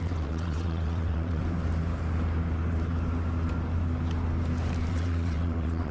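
Boat motor running steadily at one constant low pitch.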